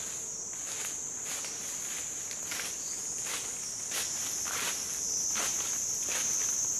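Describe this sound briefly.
Footsteps in dry leaf litter at an uneven pace, coming closer together and louder later on, over a steady high-pitched insect trill.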